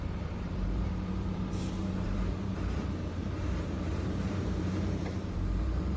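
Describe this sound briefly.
Heavy diesel earthmoving machinery running steadily under load with a deep rumble, and a few sharp knocks spread through it.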